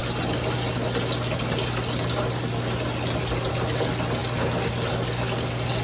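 Steady running water with a constant low hum underneath.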